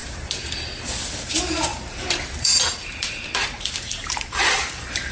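Metal spoon stirring seasoned water in a metal pot, scraping and clinking against the pot's side, with one sharp clink about two and a half seconds in.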